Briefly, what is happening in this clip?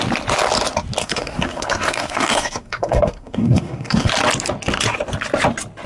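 Plastic wrapping on a 2014-15 Upper Deck Series One hockey hobby box being torn and crinkled, and its foil card packs rustling as they are handled and stacked. The crackling comes in irregular spurts.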